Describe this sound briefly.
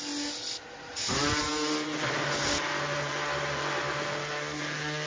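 Ryobi benchtop belt-and-disc sander running with a steady hum, the edge of a curved board pressed to the spinning disc in repeated short grinding passes.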